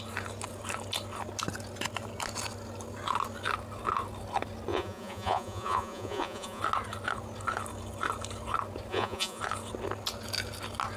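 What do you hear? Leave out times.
Clay pot being bitten and chewed.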